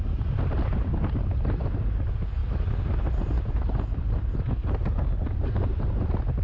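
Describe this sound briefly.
Heavy wind buffeting on the microphone of a Honda Gold Wing touring motorcycle riding at road speed.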